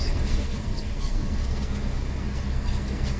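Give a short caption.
Mercedes-Benz Actros MP1 2643 truck's V6 diesel engine running steadily while the truck drives along, heard from inside the cab. Many light clicks and rattles sound throughout.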